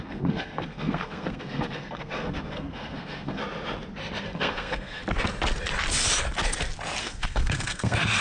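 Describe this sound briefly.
A footballer panting hard close to the body-worn microphone, over footsteps and scuffs of shoes on a concrete court.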